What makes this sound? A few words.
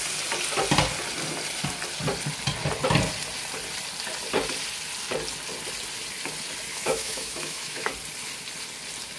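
frying onions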